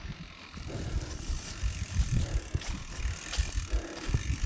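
Rurok Kanlaon enduro mountain bike's rear freehub ratcheting as the wheel turns without pedalling, with irregular low knocks and rattles from the bike jolting over rough ground. It grows louder about half a second in.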